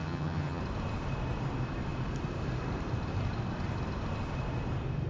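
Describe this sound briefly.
Steady urban road traffic noise, a constant rumble of passing vehicles, with a faint steady high tone running through it.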